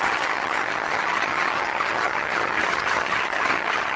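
Steady applause from many parliamentarians clapping in a plenary chamber.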